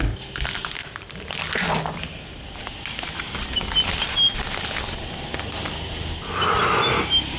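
Paper rustling and crinkling as sheets are handled and leafed through by hand, with many small clicks and a longer rustle near the end.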